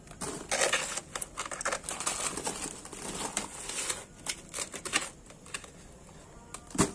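Small hand trowel digging and scraping soil out of a plastic planter, loosening it to lift the plant out: irregular gritty scrapes and crunches, with two sharp knocks near the end.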